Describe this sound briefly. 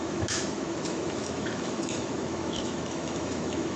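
Fingernail picking and clicking at the pull tab of an aluminium drink can that won't open.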